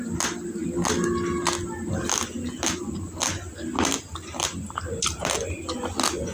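Raw basmati rice grains being chewed, a crisp crunch between the teeth about every half second.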